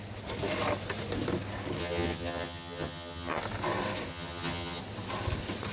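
A cloth rubbing and wiping around the metal shuttle race of an Usha Janome Allure sewing machine, cleaning it before oiling: a soft rustling scrape, with a sharp light click about three seconds in.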